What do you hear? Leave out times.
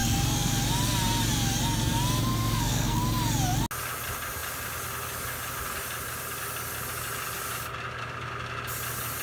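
Air tool working on an alloy wheel.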